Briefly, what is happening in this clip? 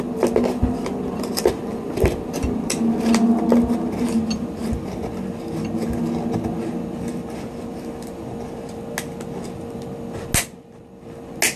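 Serrated kitchen knife clicking and scraping against a pearl oyster's shell as it is worked in to cut the tough adductor muscle holding the shell shut. The sharp clicks come irregularly.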